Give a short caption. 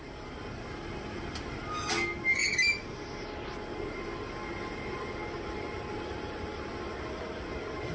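Steady whirring of an equipment shelter's air conditioning and cooling fans.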